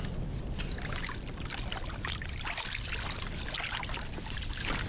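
Rain falling on shallow seawater, with irregular splashes and sloshing of the water.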